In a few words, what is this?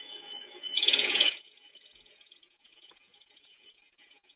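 rattle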